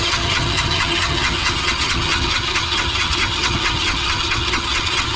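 Motorcycle's electric starter cranking a flooded single-cylinder engine, a steady even chugging of about seven pulses a second that stops abruptly without the engine catching.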